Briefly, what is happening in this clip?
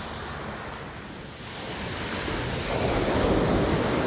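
Sea waves surging onto the beach.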